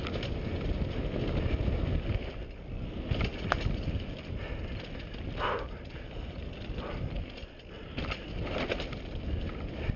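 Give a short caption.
Mountain bike rolling fast down a dirt trail: heavy wind rush on the camera microphone, with the tyres rumbling and rattling over dirt and roots.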